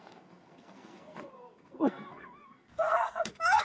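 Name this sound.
voices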